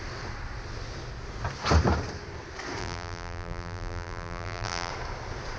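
Steady low rumble of ice arena background noise, with one heavy thud about two seconds in and a lighter knock near the end.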